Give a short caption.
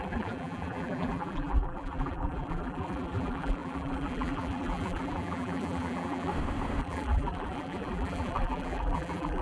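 Diesel engines of heavy earthmoving machinery, a dump truck and bulldozer at work, running steadily under load, with scattered short knocks and clanks.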